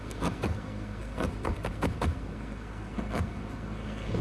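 Barbed felting needle stabbing into a wad of wool on a felting pad: faint, quick ticks, about three a second, with short pauses.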